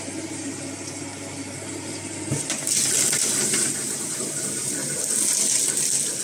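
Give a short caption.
Whirlpool AWE7516 top-loading washing machine running in service test mode.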